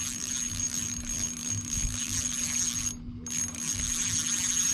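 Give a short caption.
Spinning reel being cranked against a hooked trout, its gears whirring with a thin high whine in stretches that stop briefly several times as the cranking pauses.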